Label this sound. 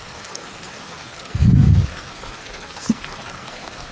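room tone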